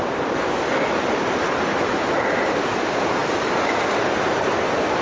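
Waterfall's running water: a steady, even rushing hiss.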